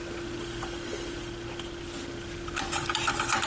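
Light clicks and rattles of metal parts in a Technics SL-1301 turntable's tonearm mechanism being handled and moved, a quick run of them starting about three seconds in, over a faint steady hum.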